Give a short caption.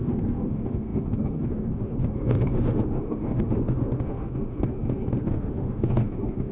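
Wind buffeting the microphone over the rumble of a bicycle rolling fast along a rough, partly snowy dirt trail, with a few sharp knocks and rattles as the bike jolts.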